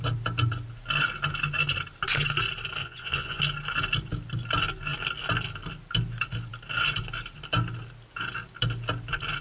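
Galahs pecking and cracking seed right at the microphone: rapid, irregular clicks and taps, with one loud knock about two seconds in.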